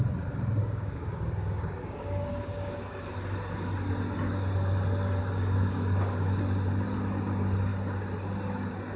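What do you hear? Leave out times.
Diesel engine of a crawler excavator running steadily as it digs.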